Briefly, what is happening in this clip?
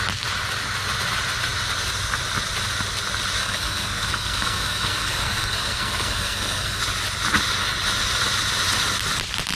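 Accessorize, an RGS consumer firework fountain, spraying sparks with a steady hiss.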